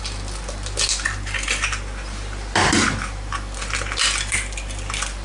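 Eggs cracked against the rim of a glass bowl: two sharp taps about two and a half seconds in, followed by a few lighter clicks of shell.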